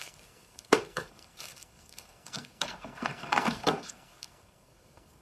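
Hands handling small plastic items and packaging: a sharp click about half a second in, then a busier stretch of rustling and clicking that stops a little past the middle.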